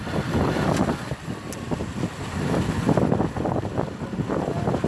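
Wind buffeting the microphone of a moving vehicle, with the vehicle's engine running underneath, in uneven gusts.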